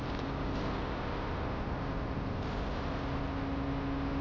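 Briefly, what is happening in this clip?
Steady driving sound of a vehicle on the road: a constant low engine hum with tyre and road noise. Oncoming traffic passes.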